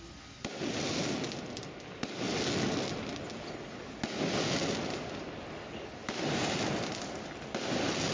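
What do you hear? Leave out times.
Fireworks going off.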